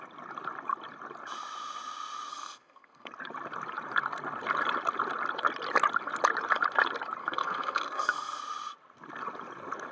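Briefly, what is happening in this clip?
A scuba diver breathing underwater through a regulator.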